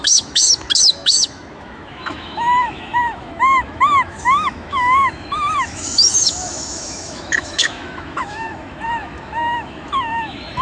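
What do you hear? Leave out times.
Infant macaque crying in distress while being handled roughly by its mother. First come a few loud, shrill screams.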